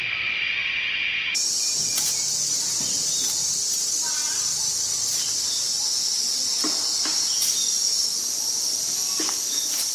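Steady high-pitched insect droning that jumps abruptly to a higher pitch about a second in, with a few faint clicks.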